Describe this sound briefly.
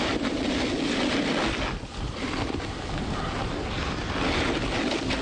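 Wind rushing over the camera's microphone while skiing fast downhill, mixed with skis scraping over hard-packed piste snow. The noise drops away briefly several times, between turns.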